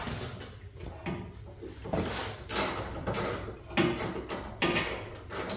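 A wrench on a 10 mm screw in a Porsche 944 pop-up headlight bracket, loosening it: scattered short metal clicks and scrapes at an irregular pace.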